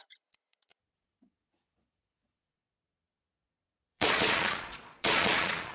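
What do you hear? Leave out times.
Kel-Tec SUB2000 semi-automatic carbine firing 9x21 rounds.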